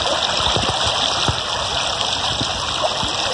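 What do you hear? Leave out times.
Creek water flowing steadily with an even rushing babble, with a few faint knocks scattered through it.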